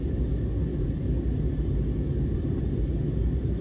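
Steady low rumble of cabin noise inside an Airbus A321neo airliner in flight: engine and airflow noise heard through the fuselage, even and unchanging.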